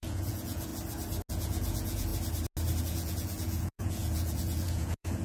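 A steady low hum with a faint hiss above it, broken by short total dropouts about every second and a quarter.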